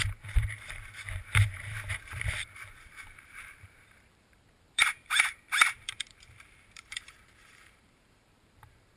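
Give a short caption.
Running footsteps crunching through dry leaf litter.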